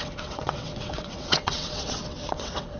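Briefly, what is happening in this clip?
A sheet of paper being folded and creased by hand on a wooden table.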